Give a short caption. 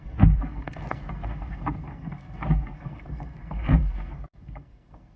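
Sea water rushing and splashing around a fishing kayak as it paddles out through breaking surf, with wind on the microphone.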